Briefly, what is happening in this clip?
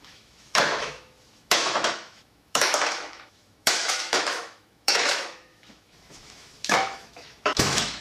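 Cooking gear, including a cast iron skillet and a metal gas canister, set down one piece at a time into a hard plastic case: about ten clunks and knocks, some with a short metallic ring.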